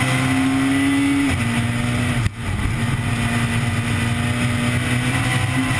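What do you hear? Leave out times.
Peugeot 207 S2000 rally car's engine heard from inside the cockpit.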